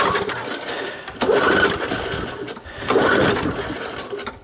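Briggs & Stratton Classic 35 lawn mower engine being cranked on its pull-cord recoil starter, three pulls about a second and a half apart, each a sharp whirring crank that fades away without the engine catching. It won't fire even after priming, which the owner takes for a possible carburettor issue.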